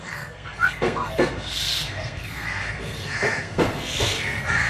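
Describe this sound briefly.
Rufous treepie calling.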